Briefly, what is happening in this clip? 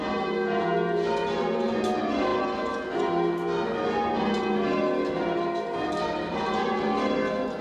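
Church tower bells being change-rung by a band pulling on the ropes: a continuous, steady stream of overlapping bell strikes, heard from the ringing room beneath the bells.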